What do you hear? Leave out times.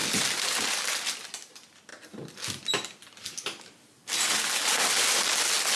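Plastic bag crinkling and rustling as it is pulled off a heavy power amplifier.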